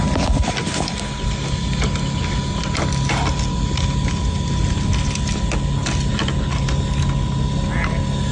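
Light clicks and knocks as a model ship's lifeboat and davit are handled by hand, the strongest knock about half a second in, over a steady low hum.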